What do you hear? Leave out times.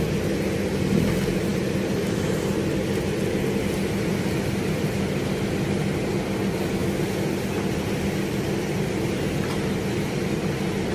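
Heavy construction machinery's diesel engine running steadily, a low even drone.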